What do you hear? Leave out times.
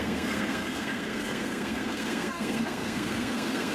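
Diesel locomotive and its coaches of an express passenger train passing close by.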